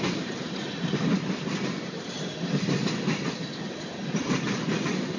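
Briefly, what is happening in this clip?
Coal train cars rolling past at close range: a steady rumble of steel wheels on the rails, with repeated clicking as the wheel sets pass.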